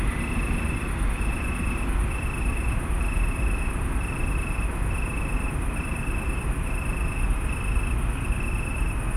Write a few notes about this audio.
Köln, Stadtgarten, night ambience with crickets, jogger, train and 10pm churchbells, (Sony PCM D50, Primo EM172)